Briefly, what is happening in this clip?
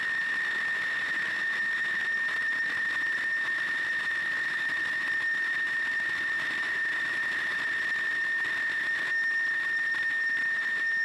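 Fighter jet engine whining steadily at a high pitch over a rushing hiss.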